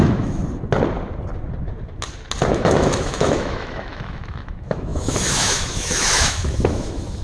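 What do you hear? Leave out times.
Fireworks and firecrackers going off on all sides: a string of sharp bangs, some near and some farther off.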